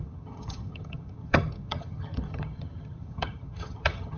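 A handful of light clicks and knocks as a Custom Dynamics Bullet Ringz LED insert is pushed and twisted by hand into a motorcycle bullet turn signal housing, the sharpest clicks about a second in and near the end.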